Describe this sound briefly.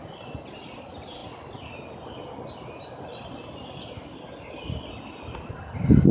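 Songbirds calling in a dawn chorus, many short chirps and trills overlapping.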